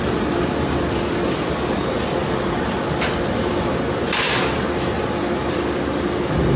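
Belt conveyors running with a steady machine hum as shredded waste tumbles off one belt onto another. There is a sharp, loud clank about halfway through.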